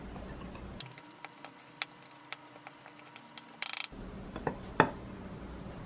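A metal spoon clinking against a glass mixing bowl while stirring dry almond flour: scattered light clicks, a quick run of clicks about three and a half seconds in, then two sharper knocks near the end.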